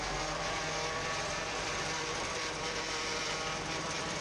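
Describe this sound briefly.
New Holland TN70DA tractor running under load, driving a Sip Vihar 40 one-row corn chopper through its PTO as it cuts standing corn and blows the chopped silage into the trailer.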